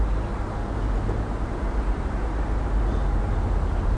Ein Tag an meinem Fenster - 2020-03-31
Landkreis Göppingen, Baden-Württemberg, Deutschland, March 2020